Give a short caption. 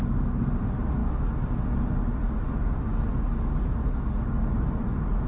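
BMW roadster driving at speed: a steady engine drone over heavy road and wind rumble.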